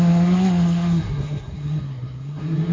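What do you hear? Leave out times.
Off-road race cars going by one after another on a dirt track. Their engines rev up and down as they pass, the pitch rising and falling with throttle and gear changes.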